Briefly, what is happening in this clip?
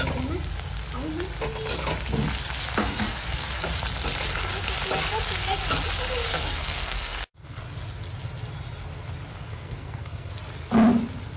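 Food frying in hot oil in a pan over a gas burner, sizzling steadily, with scattered clicks and scrapes of a utensil stirring it.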